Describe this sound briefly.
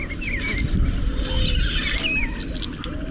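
Wild birds calling around a marsh: many short chirps and twitters, rising and falling, coming in quick succession, with a few soft low knocks underneath.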